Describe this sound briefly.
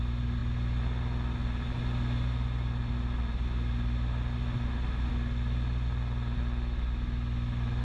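Cabin drone of a Beechcraft Baron 55's twin piston engines and propellers in level cruise: a loud, steady low hum that holds one pitch throughout.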